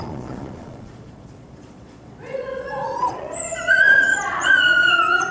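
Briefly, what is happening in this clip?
A dog whining and yelping in high, wavering cries.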